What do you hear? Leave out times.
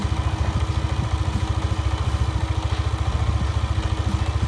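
Yamaha Aerox scooter engine idling steadily with the CVT cover off, the drive pulley and belt spinning exposed while the clutch stays disengaged.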